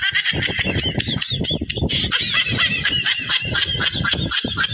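Farmyard fowl, such as geese, calling rapidly and continuously as a jumble of short rising-and-falling honks. Dull low knocks and thuds run underneath.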